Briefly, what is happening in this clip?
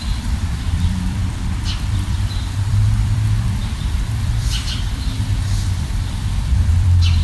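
A small jeweller's hammer tapping a wire S clasp on a steel bench block.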